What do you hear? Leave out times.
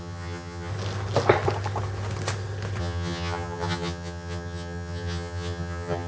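Senegal parrot chicks about a month old giving short bursts of soft, rapid pulsing calls, with scratching of claws on a towel and a steady low hum underneath.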